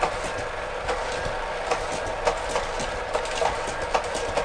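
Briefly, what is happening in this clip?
Battery-powered Hot Wheels Track Builder motorized booster whirring steadily, with sharp plastic clicks and clacks of die-cast cars running on the orange track.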